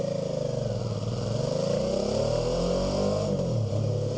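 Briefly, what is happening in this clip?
Suzuki V-Strom 650's 645 cc V-twin engine, breathing through its stock exhaust, running stationary and being revved over and over. The engine note rises and falls.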